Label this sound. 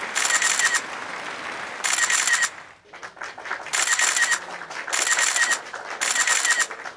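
noise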